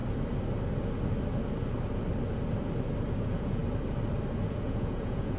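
Steady rushing noise of wind buffeting the microphone, heaviest at the low end.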